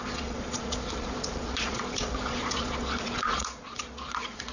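A spatula stirring thick gochujang chili-paste marinade in a glass bowl: irregular soft clicks and wet squishing, with a sharper tap against the bowl about three and a half seconds in.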